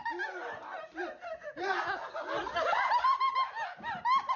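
High-pitched laughing, many short laughs in quick succession.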